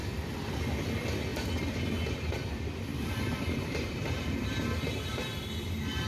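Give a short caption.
WDM3A ALCO diesel locomotive passing at speed, sounding its horn.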